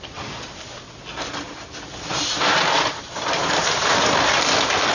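A large sheet of chart paper rustling and scraping as it is handled and hung on a whiteboard, starting about two seconds in after a quiet start.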